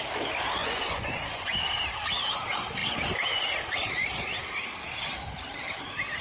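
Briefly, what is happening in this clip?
Electric radio-controlled cars running on a dirt track: high-pitched motor whine and tyre noise that swell and fade as the cars accelerate, slow and pass.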